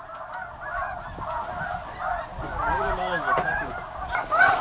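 A dense chorus of snow goose calls: many short, overlapping, high yelping honks with no break.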